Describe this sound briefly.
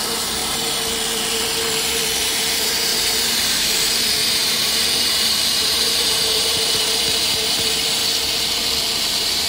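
Z-gauge model train running on the layout: the steady whine of a small locomotive's electric motor with wheels hissing on the rails.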